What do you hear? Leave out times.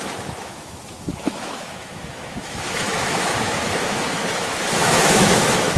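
Small sea waves breaking and washing up a sandy beach.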